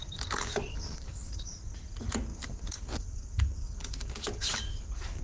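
A handful of short, sharp metallic clicks and knocks spread over a few seconds as a freshly assembled AR-style rifle, a Colt 901 lower fitted with an LE6940 upper, is picked up and handled.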